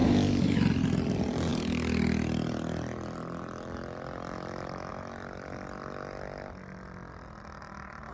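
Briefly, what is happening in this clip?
A motor vehicle engine revving loudly.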